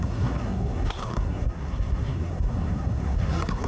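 A single sharp click about a second in, as a golf driver strikes a ball in a putting stroke, over a steady rumble of wind on the microphone.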